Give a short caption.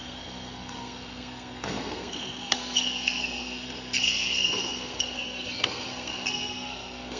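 Badminton rally.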